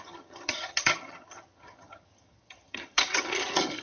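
Plastic toy train track pieces clicking and clattering on a wooden table as they are handled and fitted together: scattered sharp clicks and knocks, with a cluster in the last second or so.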